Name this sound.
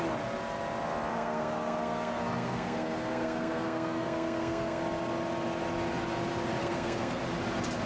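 car engine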